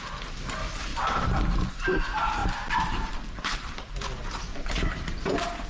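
A few short animal calls, several in a row, mixed with some sharp knocks.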